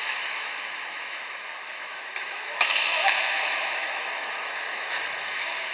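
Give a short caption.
Ice hockey being played in an arena: a steady hiss of skates on the ice, broken by about six sharp cracks of sticks striking the puck.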